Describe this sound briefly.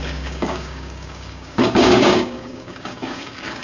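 Wooden spatula stirring and scraping thick carrot halwa against a steel kadhai while the milk cooks down.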